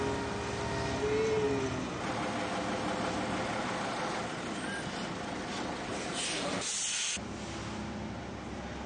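A heavy vehicle's engine running steadily, with a hiss of released air lasting about a second, about six seconds in.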